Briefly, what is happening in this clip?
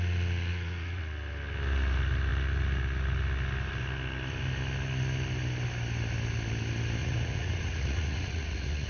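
Parajet V3 paramotor's two-stroke engine and propeller running steadily under power.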